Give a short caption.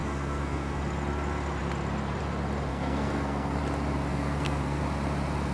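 Ferrari 360 Spider's V8 engine idling steadily.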